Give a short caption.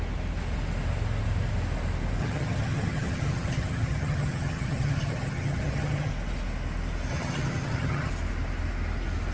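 Steady low outdoor rumble with no distinct events, the kind of vehicle-like background noise PANN files under car and traffic.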